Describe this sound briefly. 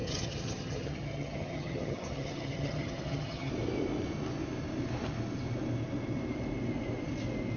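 Traxxas TRX-4 Sport 1/10-scale rock crawler driving over dirt and grass: a steady rushing noise with a faint thin whine from its electric motor and gears.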